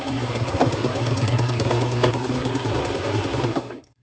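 Domestic electric sewing machine running at a steady speed, sewing a zigzag stitch through lace and cotton fabric, with a couple of sharper clicks along the way. It stops suddenly at the end.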